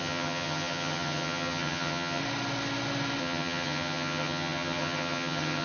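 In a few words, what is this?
CNC router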